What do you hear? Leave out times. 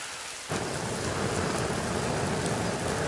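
A man blowing hard and steadily into the base of a smoking split-log Finnish torch to get the damp wood to catch.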